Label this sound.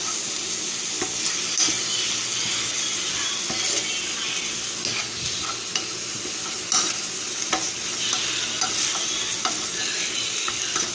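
frying pan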